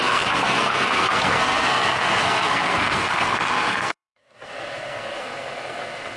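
Off-road 4x4 driving under throttle over rough trail ground: a loud, dense crackling noise with many clicks. It cuts off abruptly about three and a half seconds in and gives way to a quieter, steady hiss.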